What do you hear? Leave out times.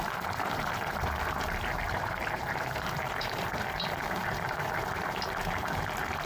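Fish caldereta sauce simmering in a pot around pieces of fried fish: a steady bubbling boil with fine crackling.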